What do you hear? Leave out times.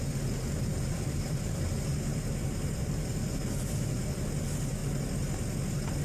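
Vehicle engines running nearby in stopped traffic, a steady low rumble with a faint hiss.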